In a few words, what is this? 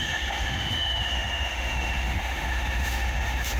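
truck engine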